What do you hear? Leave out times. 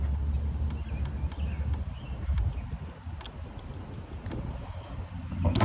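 Light plastic clicks as a bulb and socket are handled in a removed Ram Promaster tail light housing, over a low rumble.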